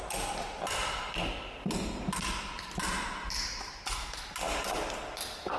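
Marimba tapped and knocked softly in a sparse improvised passage: short dry taps at about two a second, fairly evenly spaced, some with a brief high ring.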